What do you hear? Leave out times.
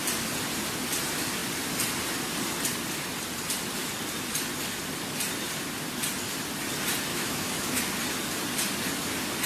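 Many cold heading machines running at once, forming screw heads from wire: a steady, dense mechanical din with frequent sharp knocks from the heading strokes.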